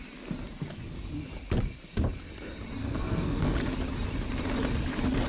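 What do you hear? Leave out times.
Mountain bike riding a dirt trail, picked up on a chest-mounted camera.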